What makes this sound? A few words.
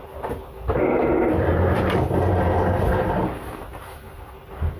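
cutting mat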